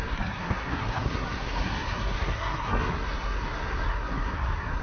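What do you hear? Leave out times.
City street traffic heard from a moving bicycle, with wind rumbling on the microphone.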